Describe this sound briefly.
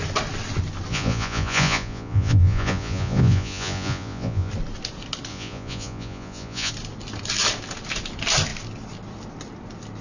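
A box of trading cards being unwrapped and opened: plastic wrap and card-pack wrappers crinkling and tearing, with many sharp clicks and taps of cardboard and cards being handled.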